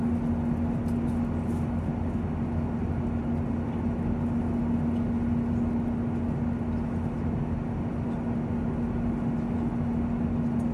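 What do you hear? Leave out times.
Steady drone inside a jet airliner's cabin in cruising flight: engine and rushing-air noise with a constant low hum held at one pitch.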